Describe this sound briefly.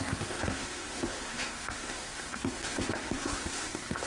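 Soft, irregular taps and knocks from a handheld camera being carried through a room, mixed with footsteps on a wooden floor.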